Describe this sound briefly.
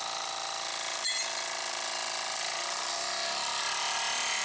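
Ball-raced Jensen model 70 toy steam engine and its belt-driven generator running at high speed, a steady high whir.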